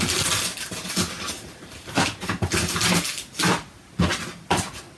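Hands rummaging through packaging in a cardboard box: a run of short, irregular rustles and crinkles.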